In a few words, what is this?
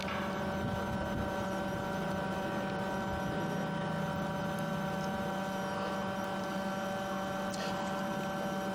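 electrical hum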